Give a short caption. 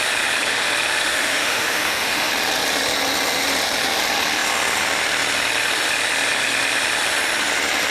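7-inch angle grinder fitted with a grinding cup running steadily against a flat steel welding-table top, a steady high whine over the grinding noise. It is grinding spatter, high spots and rust off the table.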